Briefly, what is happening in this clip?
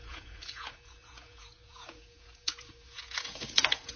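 Fluffy humidifier-grown freezer frost being dug out and scraped, crunching. There are several long scraping passes.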